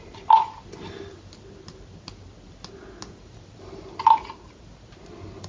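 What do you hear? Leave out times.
A paintbrush tapped to flick white paint splashes onto a painted wooden tag.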